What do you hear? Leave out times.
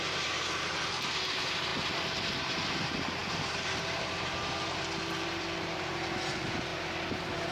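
Farm tractor engine running steadily, an even hum that holds throughout.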